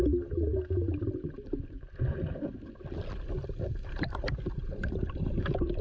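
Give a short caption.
Muffled underwater sound picked up by a speargun-mounted camera during a dive: gurgling, rushing water and a low rumble, with a few sharp clicks.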